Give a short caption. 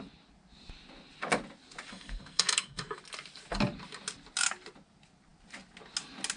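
Hand ratchet wrench clicking in short, irregular runs as bolts are done up.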